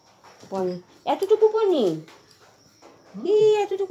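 A dog whining in three cries: a short one, then a long cry that slides down in pitch, then a held cry near the end.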